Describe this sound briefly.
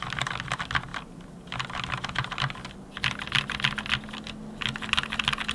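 Anne Pro 2 60% mechanical keyboard with NovelKey Cream linear switches, lubed with Krytox 205g0, being typed on over a deskmat.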